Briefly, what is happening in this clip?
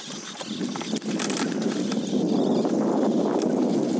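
Steady crunching and clattering of loose stones from travel over a rough, rocky dirt track, with many small irregular knocks.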